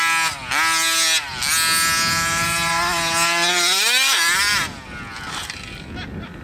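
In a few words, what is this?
RC car engine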